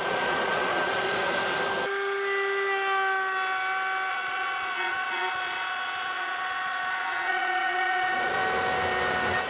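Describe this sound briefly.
Cordless brushless trim router (Jupiter JRT-18P) running at high speed with a steady whine while a straight bit cuts grooves in wood.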